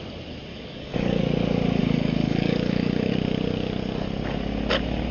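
Muffled riding noise for about a second, then a motorcycle engine idling steadily. A single sharp click comes near the end.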